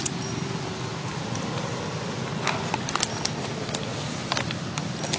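Outdoor background with a steady low hum and scattered light crackles and taps, like dry leaves and grit being disturbed.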